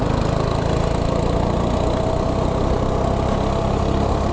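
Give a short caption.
Go-kart's single-cylinder engine running steadily at speed, heard up close from the driver's seat, its pitch drifting slightly as the throttle changes.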